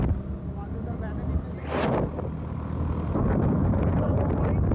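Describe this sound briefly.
Sport motorcycle engine idling.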